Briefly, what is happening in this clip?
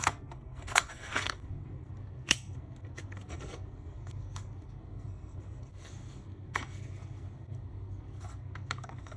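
Hands handling a Polaroid SX-70 accessory kit: cardboard packaging, small plastic lens attachments and the camera itself, giving scattered short clicks and rustles over a steady low hum.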